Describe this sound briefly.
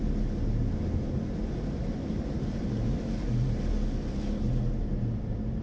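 Steady low hum of a car's engine and drivetrain heard from inside the cabin as the car drives through floodwater covering the road.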